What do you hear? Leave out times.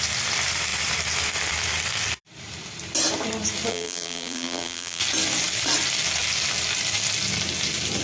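Sliced onions frying in hot ghee in a steel wok: a steady sizzle, with now and then a click of the stirring spatula against the pan.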